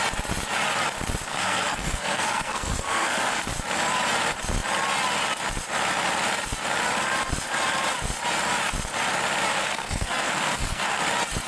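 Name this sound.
table saw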